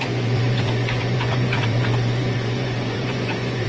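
Computer keyboard being typed on: irregular single keystrokes, a few a second, over a steady low hum.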